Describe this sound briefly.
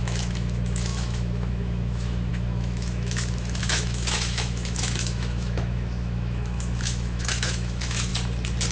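Packs of 2021 Panini Donruss Football trading cards being opened and handled: plastic wrappers crinkling and tearing in irregular bursts throughout, over a steady low hum.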